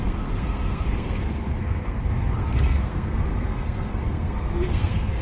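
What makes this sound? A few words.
bus engine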